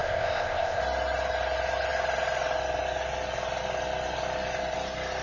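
Harbor Freight 700-watt TailGator portable generator's engine running at a steady speed, an even drone with a constant whine on top. It is under almost no load, powering a battery charger that draws less than a watt.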